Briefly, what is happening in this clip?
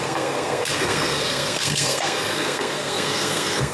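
Miele C3 canister vacuum cleaner running steadily, with bursts of rattling clatter as small plastic Lego bricks are sucked up through the floor head and hose.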